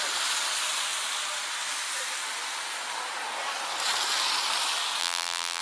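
A steady rushing hiss with hardly any low rumble, getting a little louder about four seconds in.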